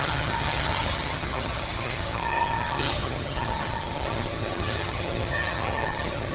鹽埕區新樂街, Yancheng Dist., Kaohsiung City - Market area
Walking in the alley, Market area, Old shopping street, Traffic sound, Rain sound
Yancheng District, Kaohsiung City, Taiwan